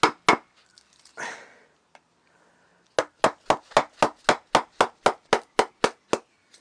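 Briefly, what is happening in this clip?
Mallet tapping a gouge into a wooden kuksa blank to hollow out the bowl.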